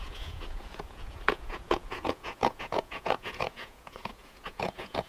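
Small pocket-knife scissors snipping through a paper template: a run of quick, crisp snips, a few a second, with the paper rustling.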